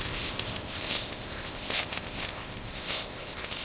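Knitting by hand on circular needles: soft rustles of wool yarn drawn through purl stitches, about one a second, with faint clicks of the needle tips.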